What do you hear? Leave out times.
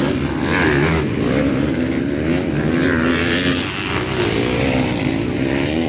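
Four-stroke 250cc motocross bikes revving as they ride past on a muddy track, engine pitch rising and falling as the riders work the throttle.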